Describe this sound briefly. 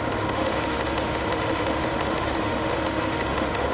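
Caterpillar C15 inline-six diesel truck engine idling steadily, heard up close in the engine bay.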